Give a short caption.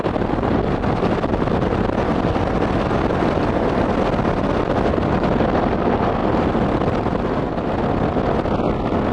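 2007 Triumph America's 865cc parallel-twin engine running steadily at cruising speed, mixed with heavy wind rush on a helmet-mounted microphone.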